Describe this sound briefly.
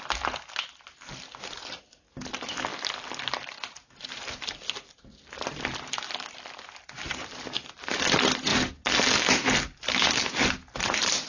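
Crunchy slime studded with beads and cut plastic straw pieces being poked, pressed and stretched by hand: irregular crackling, popping and squishing clicks.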